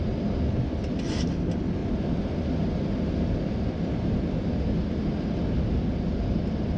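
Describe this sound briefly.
Steady flight-deck noise of a Boeing 737 MAX on final approach: an even rumble of rushing air and engines.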